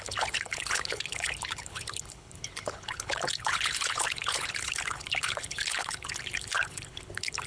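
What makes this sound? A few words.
water splashing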